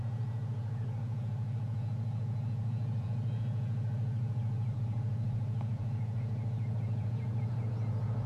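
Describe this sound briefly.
Diesel locomotive engine running with a steady low drone.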